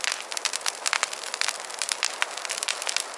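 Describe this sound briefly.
Wood campfire crackling: a steady run of irregular sharp pops and snaps over a faint hiss of burning.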